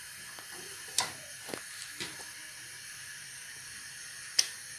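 Gas hob burner hissing steadily under an empty frying pan as it heats, with a few short sharp ticks; the loudest tick comes near the end.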